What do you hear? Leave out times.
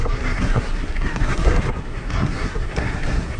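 Wind buffeting the microphone and mountain-bike tyres rolling fast over loose gravel and dirt.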